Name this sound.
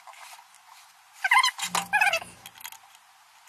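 shutoff valve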